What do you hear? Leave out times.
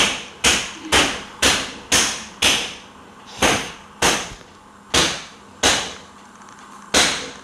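Steady pounding at a kitchen counter.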